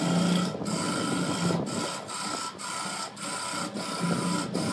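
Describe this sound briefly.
Wood lathe running while a hand-held turning tool cuts into a spinning wooden blank: a continuous scraping hiss of wood being shaved, over a steady whine, broken by frequent brief dips.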